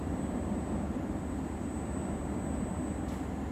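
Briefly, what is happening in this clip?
SMRT C151-series metro train setting off.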